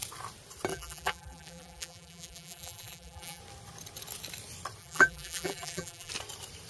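Metal spoon scraping and clinking against the inside of a steel crucible, stirring and breaking up the reaction slag in mineral oil: scattered scrapes and knocks, the sharpest clink about five seconds in.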